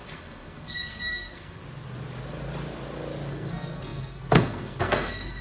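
Cardboard box being handled and folded, giving four sharp knocks and scrapes in the second half, over a steady low hum; a short high beep sounds about half a second in.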